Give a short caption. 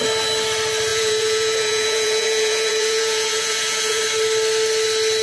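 Handheld 12-volt plug-in car vacuum cleaner running with a steady motor whine as its crevice nozzle sucks along a car floor mat.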